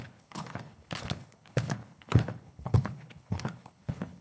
Sound effects > Human sounds and actions
Footsteps on a wooden floor in the "Paranthoën" big room of the Logelloù artistic center, Penvénan, Bretagne. Faster pace, heavy leather shoes. Mono recording, MKH50 / Zoom F8.
feet, footsteps, logellou, parquet, shoes, steps, walk, walking, wood, wooden-floor